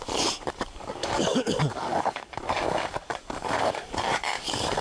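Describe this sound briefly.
Crampons scraping and clicking irregularly on aluminium ladder rungs and ice during a crevasse crossing.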